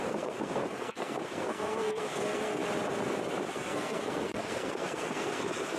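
Wind buffeting the microphone over the steady rush of ocean surf breaking on the beach.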